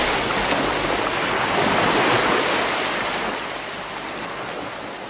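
A wash of hiss-like noise with no notes, closing out an electric-guitar track once the guitar has stopped. It swells slightly about two seconds in, then fades away to nothing.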